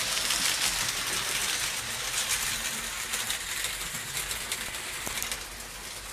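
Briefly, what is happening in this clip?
Fleischmann H0 model trains running on the layout's track: a steady crackling hiss of small wheels on rails, with many fine clicks.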